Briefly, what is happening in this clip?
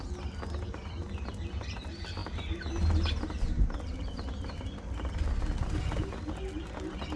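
A flock of budgerigars chattering with many short chirps and warbles while they feed on seed.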